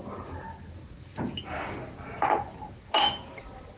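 Three light knocks and clinks on a stainless steel pot, about a second apart, the last one the loudest with a short ring.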